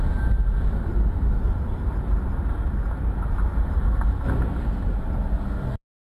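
Steady low rumble of a car driving, heard from a dashboard camera inside the cabin: road and engine noise with no voices, cutting off suddenly near the end.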